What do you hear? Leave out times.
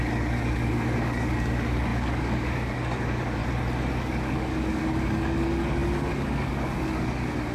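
Mobile rock crushers working: diesel engines running with the steady, dense rumble of stone going through the crushers.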